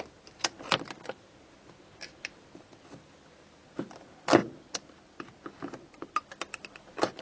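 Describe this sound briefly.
Plastic and metal parts of a Gerni pressure-washer trigger gun being handled and fitted back together by hand and with pliers: scattered clicks, taps and knocks.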